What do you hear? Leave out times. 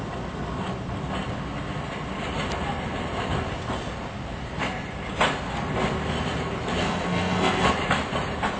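Streetcar running along street track toward and past the listener, growing louder as it nears, with clicks of the wheels over rail joints.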